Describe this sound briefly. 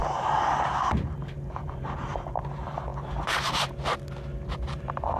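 Irregular scraping and rubbing with scattered sharp clicks, over a steady low hum.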